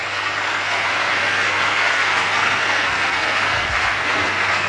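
Large crowd applauding, a dense, steady clapping that swells up and holds.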